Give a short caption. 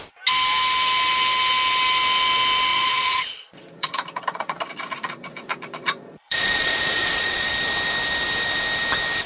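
Metal lathe turning down the outside of a thick-wall steel tube, taking a light cut of about fifteen thousandths.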